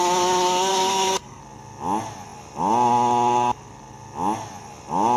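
The small two-stroke engine of a 1/5-scale gasoline RC buggy revs high, drops to idle about a second in, then is throttled up again in bursts: a quick blip, a longer rev, another quick blip, and a rev held to the end, each climbing in pitch.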